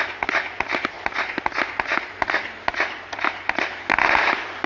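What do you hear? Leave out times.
Ghengis category 4 firework cake firing: a fast, continuous run of sharp cracks and bangs from shots launching and bursting.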